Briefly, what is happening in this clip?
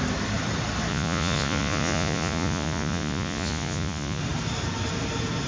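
Steady outdoor background rumble, strongest in the low end.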